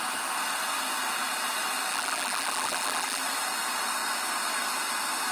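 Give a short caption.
A steady machine noise.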